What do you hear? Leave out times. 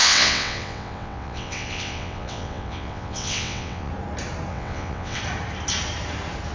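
Metal clicks, clinks and short scrapes of a steel bolt and frame parts being handled and fitted by hand on a steel gym-machine frame.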